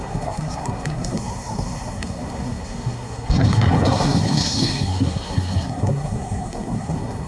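Underwater scuba sound: a diver's regulator breathing and exhaled air bubbling and rumbling, with a sudden louder burst of bubbles about three seconds in.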